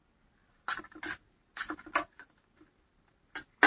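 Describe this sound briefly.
Steel spoon scraping and scooping through khichdi in a steel plate.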